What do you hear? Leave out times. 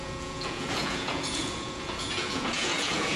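Husqvarna DXR310 demolition robot's hydraulics run steadily while a section of concrete slab cracks and gives way.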